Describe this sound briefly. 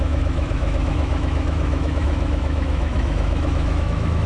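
Universal U445 DT 4x4 tractor's diesel engine running loud and steady while the tractor is driven, heard from the driver's seat.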